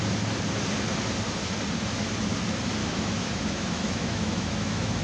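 Canal tour boat's engine humming steadily under a rushing wash of water churned along the hull, heard while passing beneath a low bridge.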